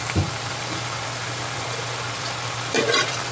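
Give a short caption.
Water spinach sizzling as it is stir-fried in a wok, a steady hiss, with a metal spatula clicking and scraping against the pan several times.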